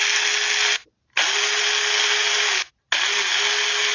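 24V battery-powered mini one-handed chainsaw running without load in short trigger bursts, a steady whine with chain hiss. It cuts out about a second in, runs again for about a second and a half, and starts once more shortly before the end.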